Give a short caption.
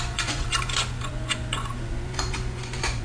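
Light clicks and taps of a golf ball, a wire holder and wooden chopstick rails being handled as the ball is set in place.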